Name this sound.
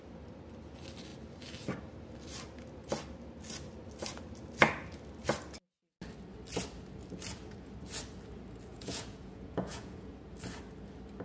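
kitchen knife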